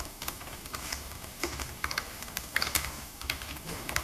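Computer keyboard typing: a quiet run of irregular keystrokes.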